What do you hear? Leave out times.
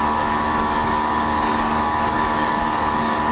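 Motorboat engine running at a steady pitch, with wind and water noise.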